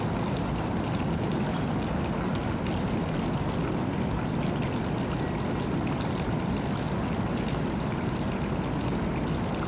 00061 - BONREPOS, 31500 Toulouse, France - boat lock
water, boat lock, road traffic, person speaking
pedestrian crossing, skateborder
Capatation ZOOMh4n